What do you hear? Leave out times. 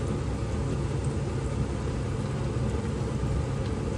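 Battered corn dogs shallow-frying in a pan of hot oil, heard as a steady low rumble, with a few light clicks and a small clink.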